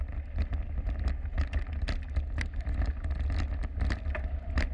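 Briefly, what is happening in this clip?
Riding noise from a camera mounted on a bicycle on a rough dirt track: a steady low rumble of wind and road vibration, with frequent clicks and rattles as the bike jolts over the bumpy ground.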